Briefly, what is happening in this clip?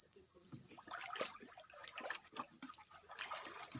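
Loud, steady, high-pitched chorus of insects in the swamp, pulsing rapidly. Under it, scattered splashes, sloshing and snapping from wading through shallow muddy creek water and pushing among fallen branches.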